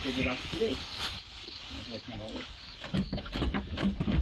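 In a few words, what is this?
gearbox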